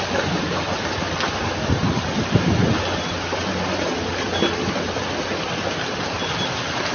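Landslide: soil and rocks sliding and tumbling down a steep hillside, a continuous rumble with a few heavier thuds about two to two and a half seconds in.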